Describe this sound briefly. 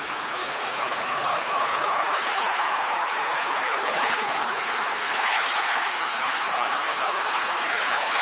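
Steady rush of highway traffic: a convoy of tow trucks and cars passing at speed, mostly tyre and engine noise.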